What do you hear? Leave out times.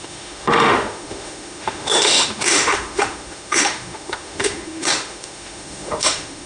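Irregular metal clicks and knocks as the electrical cover plate is fitted back over the wiring on the base of a garbage disposal and its screw is driven in with a screwdriver.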